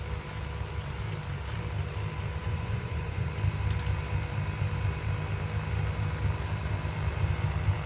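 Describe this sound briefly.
Bobcat Toolcat's diesel engine running steadily while its front-mounted snowblower throws snow, the sound growing steadily louder as the machine approaches.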